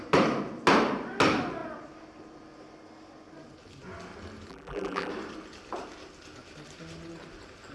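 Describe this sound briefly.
Hand tools working a wet mosaic panel.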